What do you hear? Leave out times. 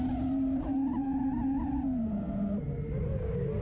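FPV quadcopter's brushless motors whining, the pitch rising and falling with throttle.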